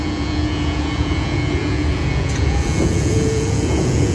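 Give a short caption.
Regio 2N double-deck electric multiple unit pulling along the platform. Its traction motors give a whine that rises in pitch as it gathers speed, over the rumble of wheels on the rails, with a few knocks later on.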